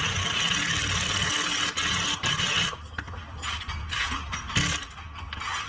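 Pneumatic impact wrench hammering on a front control arm bolt: one long run of about three seconds, then several short bursts in the second half.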